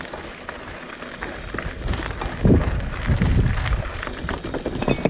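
Mountain-bike ride noise: wind rumbling in gusts on the microphone, loudest about halfway through, over the bike's irregular clicks and rattles on rough ground.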